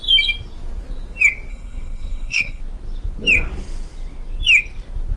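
A small songbird chirping: short, sharp, slightly falling chirps about once a second, with a brief rustle about three and a half seconds in.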